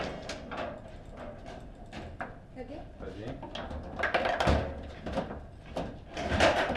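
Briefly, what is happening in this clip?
Table football in play: a run of sharp clacks and knocks as the ball is struck by the rod men and hits the table walls.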